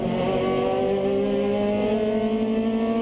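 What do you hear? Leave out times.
Touring car engine heard from inside the cockpit at race pace.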